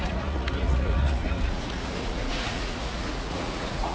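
Indistinct voices of people talking, with wind rumbling on the microphone for the first couple of seconds.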